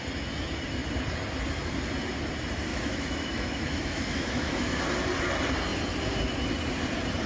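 Diesel locomotive hauling a freight train as it approaches, heard as a steady low engine drone that grows slightly louder.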